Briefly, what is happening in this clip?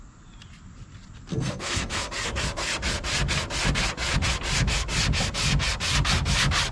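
Hand sanding of cured body filler on a fiberglass boat hull with a long sanding block, a belt-sander sanding belt on a board, to fair the repaired chine. The block is pushed back and forth in quick, even strokes in two long runs, with a short pause between them.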